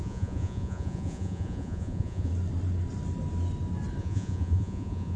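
Supermarket interior ambience: a steady low rumble with a thin, steady high whine held throughout and faint distant voices.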